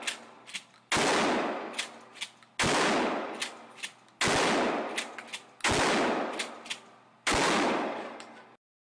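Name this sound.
shotgun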